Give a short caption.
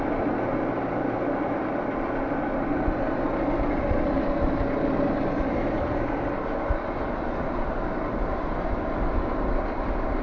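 Axelson engine lathe running steadily, its gear-head drive giving a constant hum with a layered whine over a low rumble.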